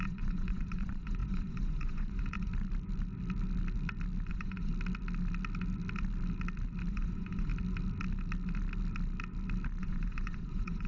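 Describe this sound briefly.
Steady wind rumble on a handlebar-mounted camera's microphone as a road bike rolls along, with tyre and road noise underneath.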